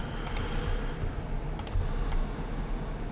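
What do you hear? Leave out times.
Scattered clicks from a computer mouse and keyboard, about eight sharp single clicks spaced irregularly, faint against a quiet room.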